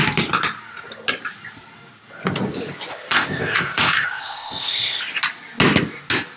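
Plastic toy dinosaurs clacking against each other and knocking on a wooden floor in a pretend fight: many sharp knocks at uneven intervals, the loudest about five and a half seconds in.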